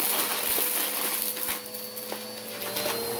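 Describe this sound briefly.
Bissell Power Force Helix upright vacuum cleaner running with a steady motor hum.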